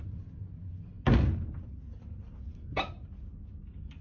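Two knocks from a wooden wardrobe door being handled: a loud thud about a second in, then a shorter, sharper one near the end, over a low steady hum.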